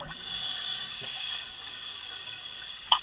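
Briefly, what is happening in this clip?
Scuba diver breathing through a regulator underwater.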